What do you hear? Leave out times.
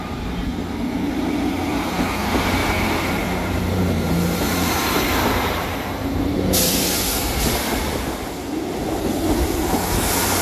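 South Western Railway diesel multiple unit running past along the platform, with a steady engine hum over wheel and rail noise.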